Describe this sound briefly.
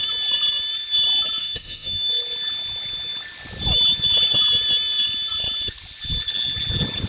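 Compact trim router running with a steady high whine while its straight bit cuts grooves in an oak board.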